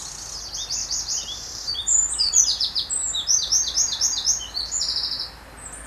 Anneville-Ambourville, France - Wren bird
A wren bird is unhappy we travel by this way and sings loudly to spread us.